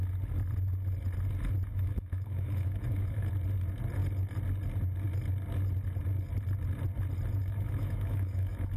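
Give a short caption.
Steady, loud low rumble of a moving bicycle picked up by a seat-post-mounted GoPro Hero 2 in its housing: wind and road vibration while riding.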